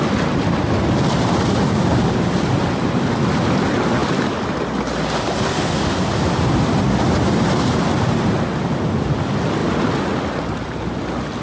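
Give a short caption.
Ocean surf breaking over a rocky shore.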